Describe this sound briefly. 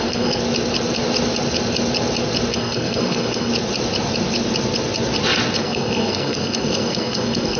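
Isgus mechanical stopwatch running.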